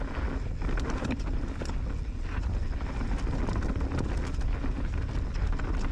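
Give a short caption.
Mountain bike descending a dirt singletrack at speed: tyres rolling over the dirt, with many short knocks and rattles from the bike over bumps. Wind buffets the camera microphone throughout as a steady low rumble.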